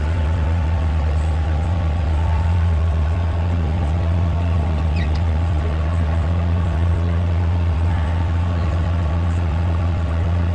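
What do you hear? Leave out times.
Tractor engine running steadily under load while pulling a multi-furrow plough through the soil, an even, unbroken drone.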